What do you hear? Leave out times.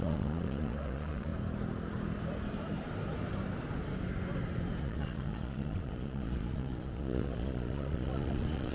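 Roadside traffic ambience with people's voices.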